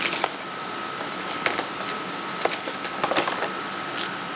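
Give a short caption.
Clear plastic takeout clamshell being pressed shut and handled.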